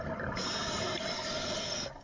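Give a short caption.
Underwater scuba breathing through an Atomic regulator.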